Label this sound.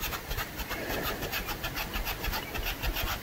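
paintbrush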